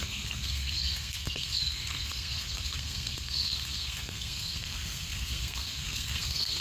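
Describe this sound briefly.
Birdsong.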